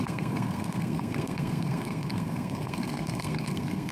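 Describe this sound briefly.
Brush bonfire crackling and popping over a steady rush of burning.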